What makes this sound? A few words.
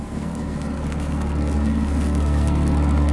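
outboard motor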